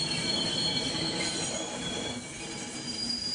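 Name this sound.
train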